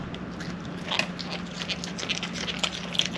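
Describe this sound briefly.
A small dog, a Cavapoo, chewing and crunching its food in quick, irregular bites, over a steady low hum.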